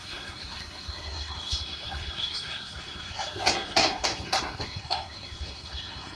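Train of flatcars loaded with concrete sleepers rolling slowly past: a steady hiss and rumble of steel wheels on rails, with a cluster of sharp clicks and squeaks about three and a half seconds in.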